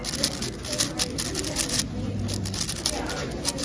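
Many light, rapid plastic clicks from a 6x6 speedcube being handled and turned, over background voices in a busy hall.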